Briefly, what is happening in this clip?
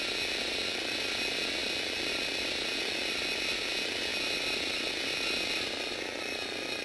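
Electric motors driving the plastic gear trains of a Lego Technic crane boom as it moves.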